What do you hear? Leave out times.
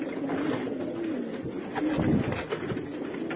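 Domestic racing pigeons cooing continuously in a small wooden loft, many low burbling coos overlapping.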